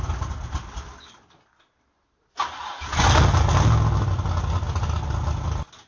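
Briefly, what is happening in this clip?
Alcohol-burning Chevy 350 small-block V8 in a modified dirt stock car, running loud.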